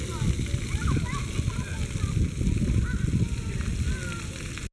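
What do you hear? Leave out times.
Splash pad water jets spraying with a steady hiss.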